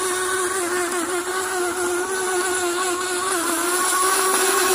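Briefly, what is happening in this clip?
Small electric toy-car motors whining as a remote-controlled robot helmet drives on its plastic wheels.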